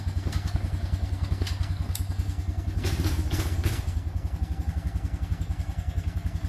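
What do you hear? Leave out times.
An old Honda's engine idling steadily, with a few bursts of clatter now and then.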